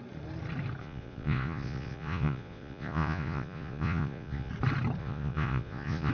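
A wild animal calling in repeated rough bursts, about one every three-quarters of a second, cut off suddenly near the end.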